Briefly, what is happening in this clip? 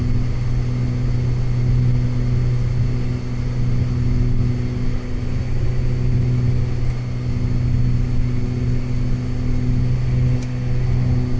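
Steady drone of a Beechcraft G58 Baron's twin six-cylinder Continental IO-550 engines and propellers on final approach, slowed to full-flap speed.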